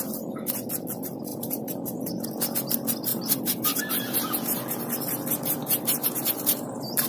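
A metal spoon and fingers scraping and digging through coarse, shell-gritty wet sand, making a fast run of small scratchy clicks over a soft steady hiss.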